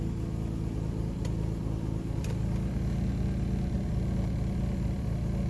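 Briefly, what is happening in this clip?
Volvo Penta 4.3GL V6 boat engine running steadily at low speed on a test run after its alarm temperature sensor was replaced.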